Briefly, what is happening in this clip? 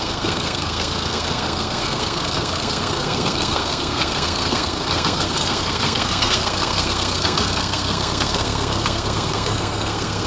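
Miniature ride-on train running steadily along its track, heard from on board: a constant low engine hum with the noise of the wheels on the rails.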